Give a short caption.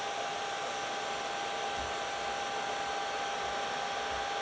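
Aircraft engines running at a steady setting: a constant high whine over a loud, even rush.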